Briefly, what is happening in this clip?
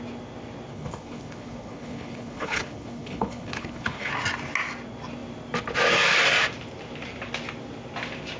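Chopped ginger pieces dropped by hand into a glass blender jar, with scattered clinks and knocks of the pieces and the plastic lid against the glass.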